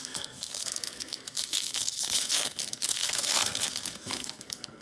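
Foil wrapper of an Optic basketball card pack crinkling and tearing as it is ripped open by hand, a dense crackle that is loudest in the middle.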